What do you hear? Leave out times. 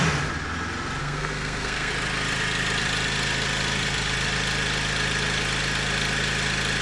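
A cordless drill-driver runs in several short bursts, driving home bolts on the SYM Wideevo 125 scooter's transmission cover.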